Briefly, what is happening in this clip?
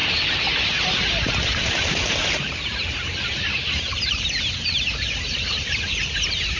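A large flock of young kampung chickens peeping and chirping, many high calls overlapping without a break.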